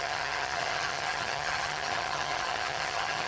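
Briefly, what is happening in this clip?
Suzuki GSX-S750's inline-four engine idling steadily.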